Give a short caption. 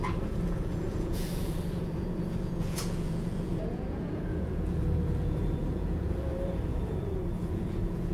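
Scania K94IB coach's diesel engine and ZF automatic gearbox heard from inside the passenger cabin while under way: a steady low drone, with the gearbox whine rising and falling in pitch as the coach changes speed.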